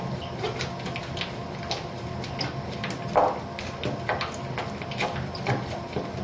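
Spiral dough mixer running, its motor humming steadily while the hook works a large batch of bread dough that slaps and pops against the stainless-steel bowl in irregular sharp snaps. The popping is the sign that the dough is elastic and reaching its point.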